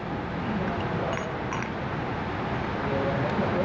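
Two light metallic clinks about one and a half seconds in, from the parts of a Karcher K2 pressure washer's pump (housing and swash plate) being handled and fitted back together, over a steady background hum.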